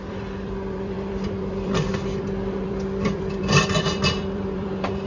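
Perforated metal baguette pan knocking and scraping against the rack as it is slid out of an open microwave convection oven, with a burst of clatter about four seconds in. A steady low hum runs underneath.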